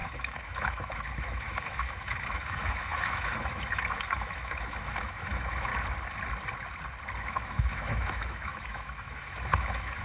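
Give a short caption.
Tidal whitewater rushing and splashing against a kayak's hull, heard close up from the bow, with a steady low rumble under the rush.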